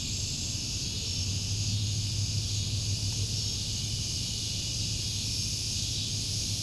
I stood outside with my tascam recorder late one night to get some of the ambience sounds. This is during the summer, so plenty of insects.